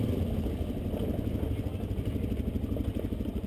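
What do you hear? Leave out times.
Dirt bike engine running at low speed while riding over rocky steps, the revs rising and falling.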